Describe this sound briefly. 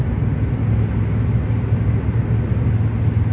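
Steady driving noise inside a moving car's cabin.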